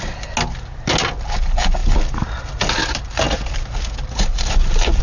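Knife cutting through a raw cauliflower to break it into florets: a series of irregular sharp cracks and knocks.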